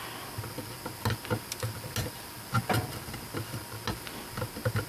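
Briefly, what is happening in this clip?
Flush cutters snipping the soldered component leads on a circuit board: about ten sharp snaps at uneven intervals.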